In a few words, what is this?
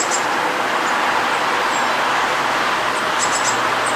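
vehicle noise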